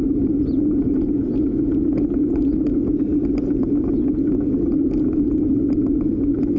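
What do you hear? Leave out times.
Steady rumbling noise of wind and tyre vibration on the camera of a bicycle riding along a paved path, with faint scattered ticks.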